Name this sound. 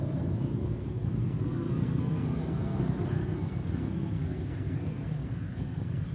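ambient noise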